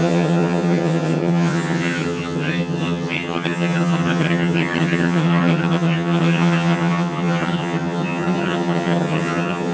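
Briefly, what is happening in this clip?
A pack of mini stock race cars running laps on a dirt oval, several engines sounding at once, loud and continuous, their pitch rising and falling as they accelerate and lift off.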